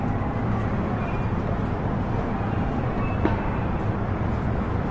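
Steady rumble of a commuter train car heard from inside the cabin as it runs, wheels and running gear on the rails, with a faint higher whine in the middle and a single click about three seconds in.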